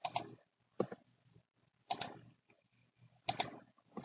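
Computer mouse button clicks: three sharp double clicks spaced about a second and a half apart, with a duller single knock between the first two.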